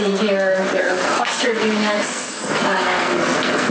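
Speech only: a woman talking steadily into a meeting-room microphone.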